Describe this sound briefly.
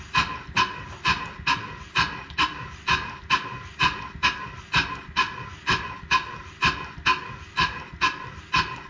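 Stuart Models 5A model steam engine running steadily on test.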